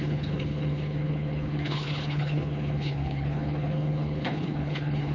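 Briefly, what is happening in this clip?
Hitachi mini excavator's diesel engine running steadily, working its hydraulics as the boom and bucket move.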